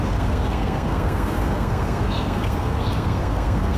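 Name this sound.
city ambience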